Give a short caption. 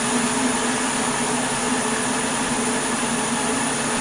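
Homemade metal rotating-flow turbine, built from two stock-pot lids, running on compressed air.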